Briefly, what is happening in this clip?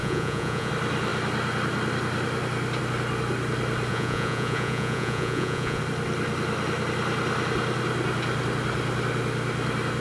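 A fishing boat's engine running steadily, a constant low drone that does not change.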